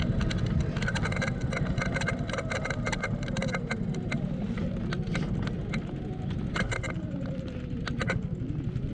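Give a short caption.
Bicycle being ridden over pavement, heard from a camera mounted on it.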